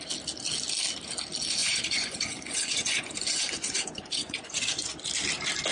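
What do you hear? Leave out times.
Clear plastic bag crinkling and rustling as it is handled and opened: an irregular stream of crackles with sharper snaps now and then.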